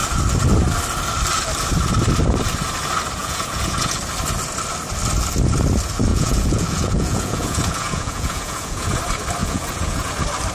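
Wind buffeting the microphone in uneven low gusts over the steady rush of sea surf breaking on rocks.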